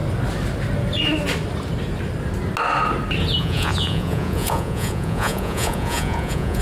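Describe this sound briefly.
Meat cleaver chopping on a wooden chopping block: sharp single chops spaced irregularly.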